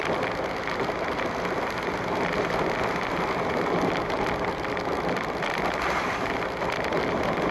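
Vehicle driving slowly over a rutted dirt road, heard through a dashcam: steady tyre and road noise with scattered knocks and rattles from the bumps.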